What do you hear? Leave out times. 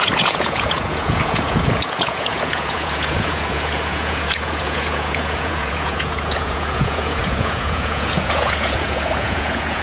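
Bare hands digging and scooping in wet mud, with irregular wet squelches and slaps, over a steady rush of shallow river water running nearby.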